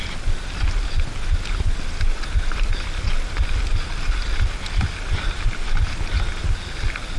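Mountain bike riding fast over a bumpy dirt singletrack: irregular low thumps, a few a second, as the bike and camera jolt over the trail surface, with tyre noise on the dirt.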